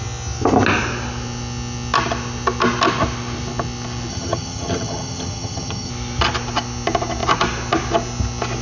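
Scattered light clicks and taps as a loosened door striker plate is shifted into position by hand on the jamb, over a steady electrical hum.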